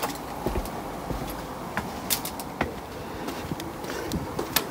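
Footsteps climbing the riveted steel footbridge stairs, a scatter of irregular knocks and scuffs.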